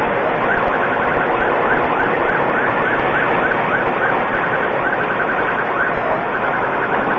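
Police car siren cycling in rapid chirps about three times a second, switching to a faster warble about four and a half seconds in, over steady road and engine noise from the pursuing patrol car.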